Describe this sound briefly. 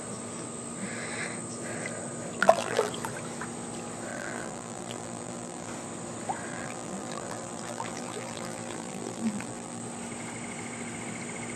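Pool water lapping and splashing faintly as an English cocker spaniel paddles and dunks her head.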